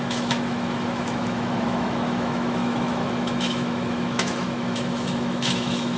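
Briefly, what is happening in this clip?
Microwave oven running with a laptop motherboard, video card and CPU inside: a steady electrical hum broken by sharp crackles and snaps of arcing.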